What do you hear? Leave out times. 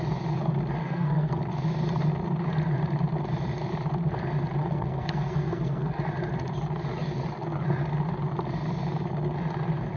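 Steady rumble of a road bike's tyres and drivetrain, with wind, picked up by a camera mounted on the handlebars during a slow climb on wet tarmac.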